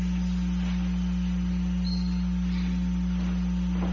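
A steady, low electrical hum over faint room hiss.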